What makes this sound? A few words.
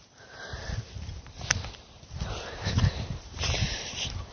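footsteps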